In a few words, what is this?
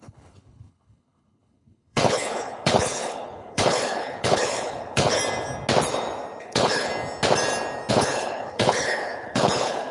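pistol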